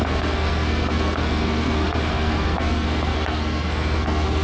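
About ten small, irregular clicks and taps of a small screwdriver working on an old Poulan chainsaw, over a steady low machine hum.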